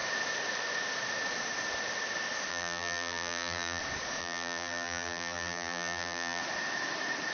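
Water running over rock slabs and through shallow rapids: a steady rushing, with a thin steady high whine underneath it.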